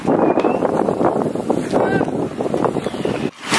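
Wind buffeting the camera microphone, a rough, unevenly pulsing rumble. It drops out briefly near the end.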